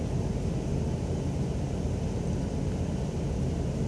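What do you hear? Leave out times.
Steady low rumble with a faint hiss over it: room background noise, with no distinct handling sounds or other events standing out.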